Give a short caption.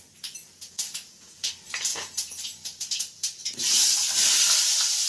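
Brinjal pieces frying in hot oil in a kadai.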